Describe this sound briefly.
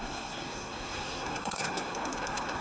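Steady outdoor background with scattered faint bird chirps, and a few sharp clicks and clinks of food and utensils being handled in stainless steel bowls.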